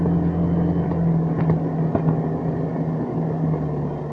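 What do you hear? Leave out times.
Snowmobile engine running at a steady cruising speed over snow, with occasional sharp knocks as the machine rides over bumps.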